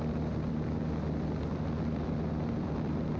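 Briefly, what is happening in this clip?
Aviat A-1C Husky's piston engine and propeller running with a steady drone in cruise, mixed with rushing air, heard from a camera mounted on the airframe.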